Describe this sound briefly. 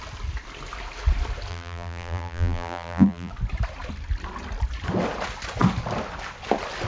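Water poured from a plastic bucket splashing into a concrete tank.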